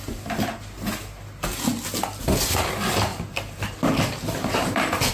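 Rummaging in a cardboard box: irregular knocks, rustles and light clatter as items are handled and moved against the cardboard.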